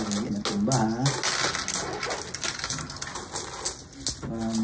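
Loose mixed coins clinking as they are picked from a pile and stacked by hand on a tabletop: many quick, sharp metallic clicks.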